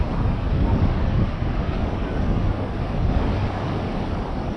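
Ocean surf rushing steadily, mixed with wind buffeting the microphone.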